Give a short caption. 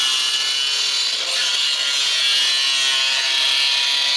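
Handheld electric angle grinder running at speed with its disc grinding into a large PVC pipe: a steady high whine with a rasping edge where the disc bites the plastic.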